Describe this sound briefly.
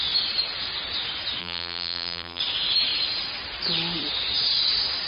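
Birds chirping on and off over a faint outdoor ambience.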